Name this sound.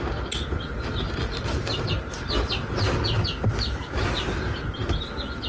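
bird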